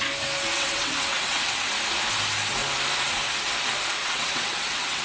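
Shredded potatoes sizzling in hot oil in a large wok, a steady hiss, with a few light knocks at the start as they are tipped in.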